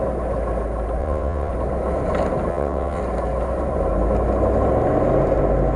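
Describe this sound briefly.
Off-road 4x4's engine running steadily as the vehicle drives along a rutted dirt track, heard close up from the bonnet.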